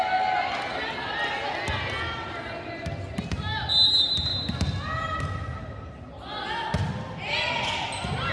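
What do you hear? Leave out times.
Indoor volleyball game in a reverberant gym: players' calls and spectators' voices, with a volleyball thumping on hands and the hardwood floor.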